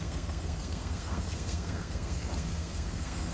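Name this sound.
bison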